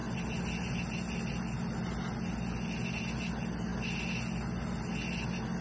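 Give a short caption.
Airbrush setup: a compressor motor runs with a steady hum while the airbrush sprays lacquer paint with a hiss.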